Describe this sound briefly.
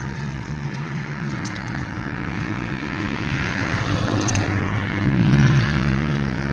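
An engine running steadily.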